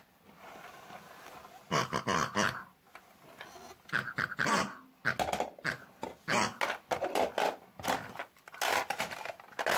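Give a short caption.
Irregular bursts of animal-like grunting and squealing for the toy pigs as they are handled, mixed with short knocks and clatter of plastic toy kitchen pieces.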